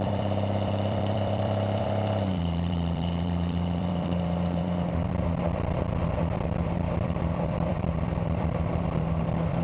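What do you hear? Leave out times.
Triumph TR6's 2.5-litre straight-six running steadily as the car drives along a road.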